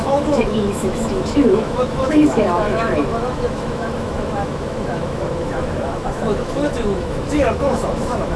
Chaoyang, Pekin, Chiny - Underground railway to national airport
Underground railway transport from national to international airport